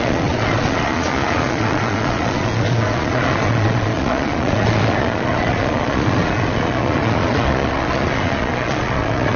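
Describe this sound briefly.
Packaging-line machinery running: the steady mechanical din of a pancake-feeding conveyor and rotary pouch machine, with a low hum that comes and goes and scattered light clicks.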